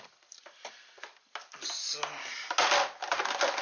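Kitchen bowls and dishes being handled: a few light clicks and knocks, then a louder, longer clatter in the last second or so.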